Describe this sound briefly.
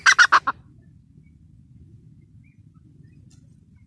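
Grey francolin calling.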